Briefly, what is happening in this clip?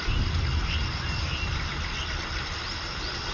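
Outdoor ambience.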